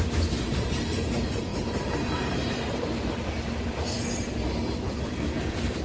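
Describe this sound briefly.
Freight train of tank cars and covered hoppers rolling steadily past, steel wheels rumbling and clacking over the rails.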